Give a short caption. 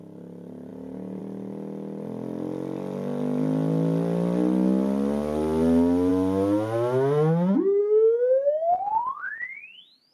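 JBL Control CM42 4-inch woofer, out of its cabinet in free air, playing a sine sweep for an excursion test.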